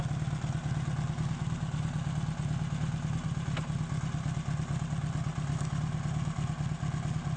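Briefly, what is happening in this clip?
Motorcycle engine, running on a reprogrammed C5 ignition with plugs re-gapped to .030, growing louder as the bike rides up.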